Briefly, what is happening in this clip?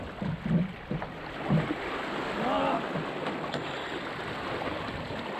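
Water rushing and splashing along the hull of a National 18 sailing dinghy under way, with wind on the microphone. Several short, louder low slaps and knocks stand out.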